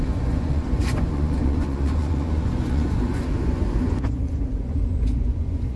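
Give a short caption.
MAZ-216 articulated city bus running along the road, heard from inside the cabin: a steady low engine and road rumble with a few short rattles.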